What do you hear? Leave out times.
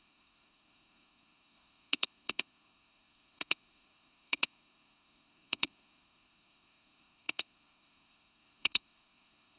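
Computer mouse button clicks, about nine sharp click pairs at irregular intervals, each pair two quick clicks close together, over near silence.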